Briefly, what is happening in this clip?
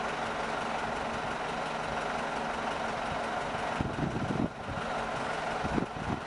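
An engine idling steadily with an even hum.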